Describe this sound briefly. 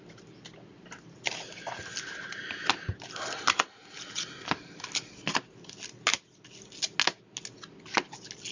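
Rigid plastic card holders (top-loaders) and card sleeves being handled and stacked: an irregular run of light plastic clicks, clacks and crinkles.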